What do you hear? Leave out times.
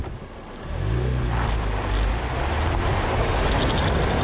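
Ford Bronco prototype driving fast on a loose gravel road, heard close by its front wheel.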